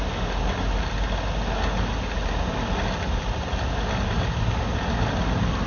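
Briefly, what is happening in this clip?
Federal Signal AeroHawk lightbar's rotator motors running together with a steady mechanical sound that does not change.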